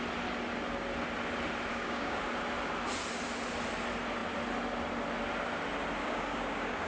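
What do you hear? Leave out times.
Diesel multiple units running through a station. A Great Western Railway unit passes on a far line with a steady diesel engine drone.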